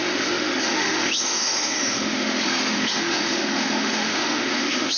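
Baby macaque squealing twice, high-pitched cries that sweep upward, about a second in and again near the end, over a steady low mechanical drone.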